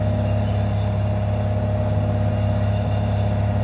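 A steady low mechanical hum with a thin constant whine in it, unchanging throughout.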